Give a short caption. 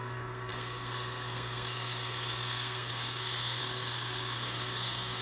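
Hiss of gas escaping from a loosened purge fitting on the high-side float chamber of a GE Monitor Top refrigerator: trapped non-condensable gas being bled off.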